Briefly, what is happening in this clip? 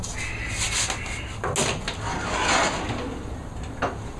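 A wooden storage chest opened and rummaged through for sandpaper: scattered knocks and clicks from the lid and its hardware, with short rustles of sanding sheets and discs being handled.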